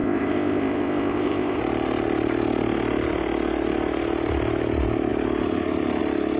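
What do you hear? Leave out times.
49cc two-stroke pocket bike engine, fitted with a Honda XRM110 carburetor, running under a rider at a fairly steady pitch.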